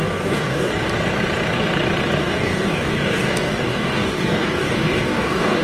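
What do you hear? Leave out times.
Steady rumble and hum of airport traffic, aircraft engines and ground vehicles, heard from a distance.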